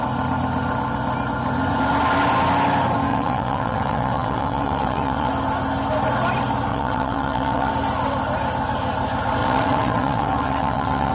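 Rock-crawling buggy's engine running under throttle as it climbs a rock ledge, swelling a little louder about two and a half seconds in, then running steadily.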